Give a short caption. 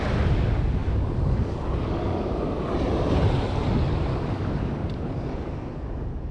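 Ocean surf washing up the beach and foaming over the sand in the shallows, with wind buffeting the microphone.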